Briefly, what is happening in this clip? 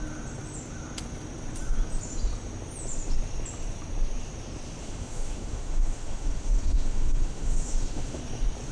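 Forest ambience: birds chirping and calling in short repeated notes over a steady high-pitched drone.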